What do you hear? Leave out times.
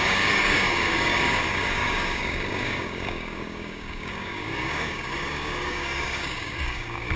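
Honda sport quad's engine run hard under throttle, its pitch climbing and dropping again and again through throttle and gear changes, with wind rushing over the microphone.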